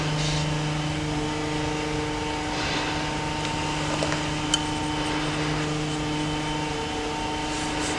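Steady low electrical hum of room tone, with faint soft swishes of a watercolour brush on paper and one small tick about four and a half seconds in.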